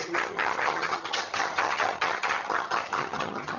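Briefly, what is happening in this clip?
A small group of people clapping hands steadily in a room.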